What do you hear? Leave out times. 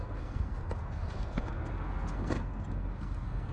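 Steady low rumble of an idling truck engine, with scattered knocks and clatter of gear being handled in a semi truck's side storage compartment: red air hoses, a rag and a roll of duct tape.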